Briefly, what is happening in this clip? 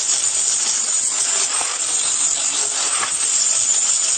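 Hand saw strokes through a wooden board.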